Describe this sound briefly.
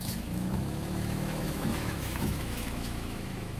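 Mitsubishi Lancer sedan's engine running while parked, heard from behind near the exhaust.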